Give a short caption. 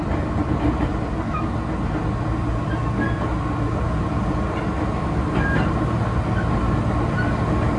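Meitetsu electric train running, heard from inside the driver's cab: a steady rumble of the wheels on the rails under a steady hum, with occasional faint clicks.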